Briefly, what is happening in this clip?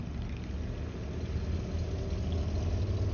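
A stream of cars driving past one after another, a continuous deep engine rumble with tyre noise on asphalt.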